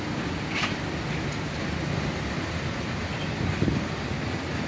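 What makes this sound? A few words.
engine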